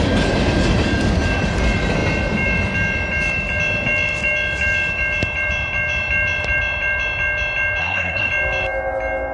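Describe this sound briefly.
Freight cars of a CN freight train rumbling past a grade crossing, wheels clicking over the rail joints.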